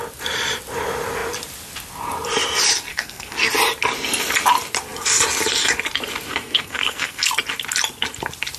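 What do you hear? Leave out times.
Close-miked mouth sounds of eating soft dumplings and rice cakes in broth: wet chewing, smacking and slurping, with a wooden spoon clicking against the bowl.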